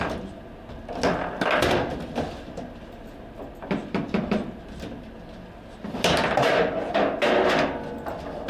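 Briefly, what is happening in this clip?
Table football (foosball) in play: the hard ball clacking off the plastic figures and the table walls, with the steel rods knocking, in irregular clusters of sharp knocks.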